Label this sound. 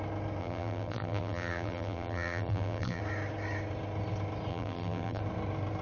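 glovebox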